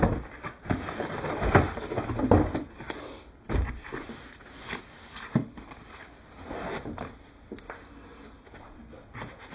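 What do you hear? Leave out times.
Cardboard shipping box being opened and handled: flaps bending and cardboard scraping and rustling as the boxed speaker is worked out.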